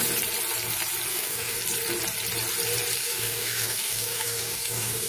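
Sliced onions frying in hot mustard oil in a metal kadai: a steady sizzling hiss with no breaks.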